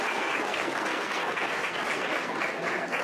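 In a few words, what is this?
applause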